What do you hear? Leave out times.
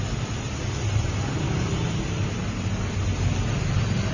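Steady background rumble with a hiss over it, without distinct tool clicks or knocks.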